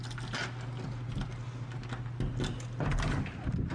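Keys in a front-door deadbolt: metallic clicks of the key and lock, then louder clunks as the door is unlatched and pushed open, over a steady low hum.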